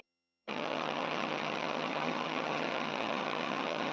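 Mountain river rushing over boulders in whitewater rapids: a loud, steady rush of water. It cuts out to silence for about half a second near the start, then resumes unchanged.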